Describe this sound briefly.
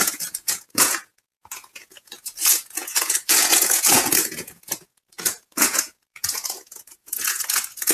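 Foil trading-card pack wrapper crinkling and tearing.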